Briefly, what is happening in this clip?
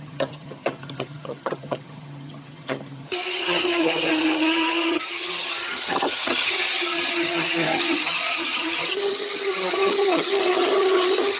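Scattered knocks and hammer taps on wooden boards, irregular and sharp.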